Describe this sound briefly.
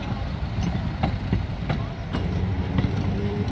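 Electric streetcar passing close by: a low rumble from the running gear with irregular clicks and knocks of the wheels on the track.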